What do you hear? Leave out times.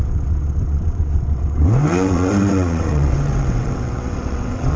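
Snowmobile engine revving up and down while pushing through deep powder snow.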